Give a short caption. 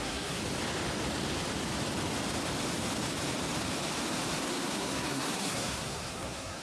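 Sea surf breaking and washing up a sandy beach, with wind on the microphone.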